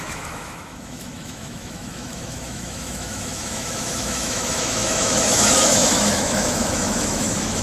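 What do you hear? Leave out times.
Electric locomotive-hauled regional passenger train passing beneath.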